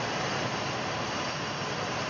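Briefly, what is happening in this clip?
Fountain jets falling into the water of the basin, a steady rushing splash.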